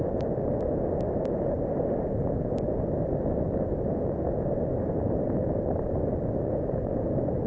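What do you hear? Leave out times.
Steady low rumble of wind buffeting and rolling noise on a camera travelling along a tarmac path.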